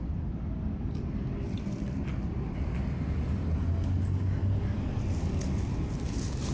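Steady low background rumble, joined from about five seconds in by close rustling and crackling of cloth and handling as a kitten is gathered against the clothing near the phone.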